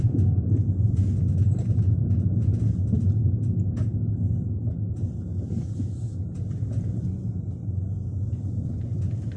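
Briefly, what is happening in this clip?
Vehicle engine and road noise heard from inside the cab while driving: a steady low rumble.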